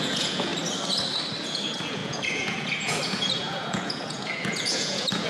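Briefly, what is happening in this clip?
Basketball game on a hardwood gym floor: the ball bouncing, short high sneaker squeaks, and players' voices in a large hall.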